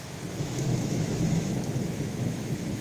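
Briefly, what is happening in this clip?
Steady rain falling in a thunderstorm.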